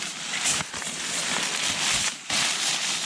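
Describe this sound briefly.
Nylon shell of a Western Mountaineering Bison down sleeping bag rustling and crinkling as it is handled and spread out, a dense stream of crinkles broken by two short pauses.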